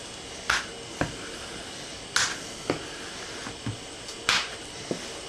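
Plastic squeegee swept across a self-adhesive PEI sheet on a steel flex plate, pressing it down flat: three short scraping swishes about two seconds apart, with light knocks between them.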